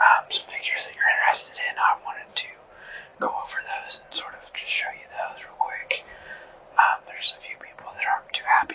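A person speaking in a whisper, in a continuous run of breathy syllables.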